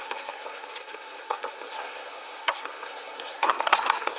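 Frontenis rally: a string of sharp cracks from rackets striking the rubber ball and the ball hitting the front wall and floor, about a second apart, with a close cluster of the loudest hits near the end. A steady hiss of court ambience runs underneath.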